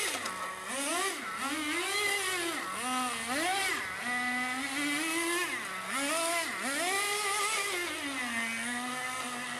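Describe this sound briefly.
Radio-controlled Subaru car revving up and down over and over as it is driven.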